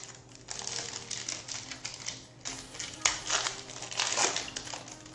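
Plastic wrapper of a trading card pack crinkling and crackling as it is torn open by hand, with the sharpest crackles a little over three seconds and about four seconds in.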